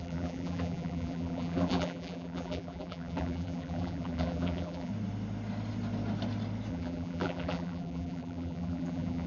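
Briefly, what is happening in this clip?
Hidromek backhoe loader's diesel engine running steadily under digging load while the rear bucket cuts into and scrapes soil, with frequent knocks and clanks of the bucket and stones throughout.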